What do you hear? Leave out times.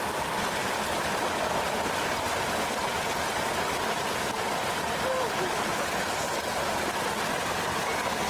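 Water gushing from two spouts in a stone wall and splashing into a bathing pool: a steady, loud rush.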